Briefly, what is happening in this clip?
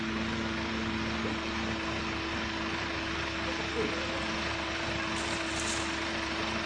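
Dump truck's engine running steadily while its hydraulic hoist tilts the loaded tipper body up to unload: a steady hum with two steady tones.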